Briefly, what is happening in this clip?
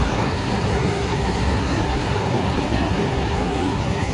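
Steady rush of the Indravati River running over rock ledges and small rapids just above Chitrakote Falls, an even, unbroken roar of water.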